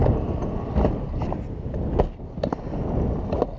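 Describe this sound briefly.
Stunt scooter's wheels rolling fast on concrete, a steady rumble broken by several sharp clacks as the deck and wheels hit ramps and land tricks.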